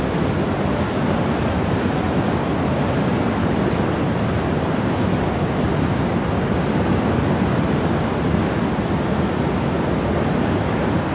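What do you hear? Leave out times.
A muddy flash-flood torrent rushing down a hill-stream bed in full spate: a steady, unbroken rush of water.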